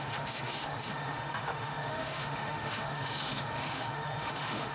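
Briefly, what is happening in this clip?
Wood lathe running with a hand-held turning tool cutting a small spinning wooden piece: a steady motor hum under a scraping hiss that swells and fades irregularly as the tool bites.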